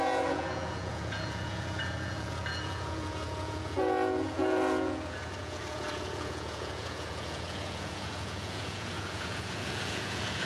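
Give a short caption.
Lead locomotive of a CSX freight train sounding its multi-tone air horn for a grade crossing: one long blast.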